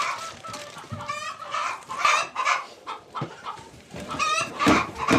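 Domestic hens clucking, several calls overlapping, with two loud sharp sounds about half a second apart near the end.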